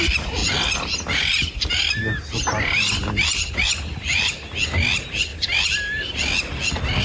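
African wild dogs twittering: a fast, unbroken run of faint, high chirping calls, several a second.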